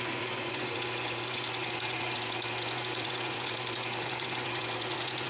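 Wood lathe running steadily with a low hum, a paper towel held against the spinning walnut candlestick to polish it.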